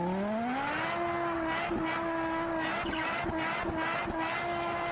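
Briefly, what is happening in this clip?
A car engine revs hard.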